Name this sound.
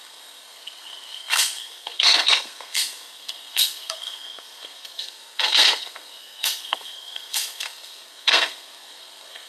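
chopping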